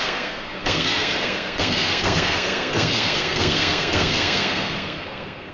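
A run of about seven gunshots, one every second or less, each with a long echoing tail; the sound dies away near the end.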